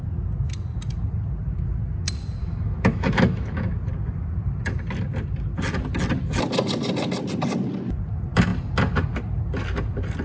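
Socket ratchet clicking as it turns a 10 mm mirror-mount bolt inside a car door, with scattered clicks and knocks and a quick run of about a dozen ratchet clicks about six and a half seconds in. A steady low rumble sits underneath.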